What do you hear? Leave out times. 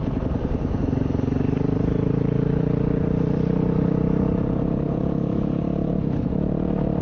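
Dirt bike engine running at low, fairly even revs.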